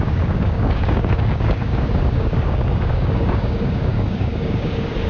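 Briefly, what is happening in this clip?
Wind buffeting the microphone of a camera mounted on the window of a moving Rhaetian Railway Bernina line train, over the running noise of the train.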